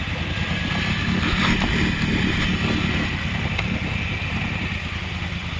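ATV engine running with a steady low rumble, a little louder about one and a half seconds in, while muddy water churns and splashes around a half-submerged quad.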